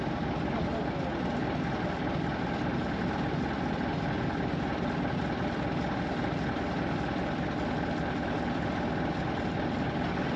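Telehandler's diesel engine running steadily at idle.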